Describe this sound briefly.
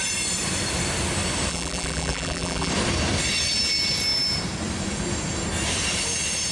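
Covered hopper cars of a freight grain train rolling past, their wheels squealing in high, shifting tones over steady rail noise and some clickety-clack.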